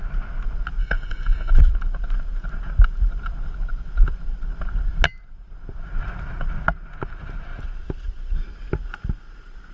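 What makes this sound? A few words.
wind noise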